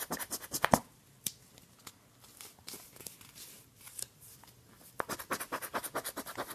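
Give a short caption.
Scratch-off lottery ticket being scratched off by hand: rapid, continuous scraping strokes over the coated play areas in long runs, with brief pauses between them.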